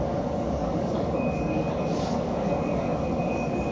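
Tram standing still: a steady low rumble, joined from about half a second in by a thin, steady high-pitched whine that stops shortly before the end.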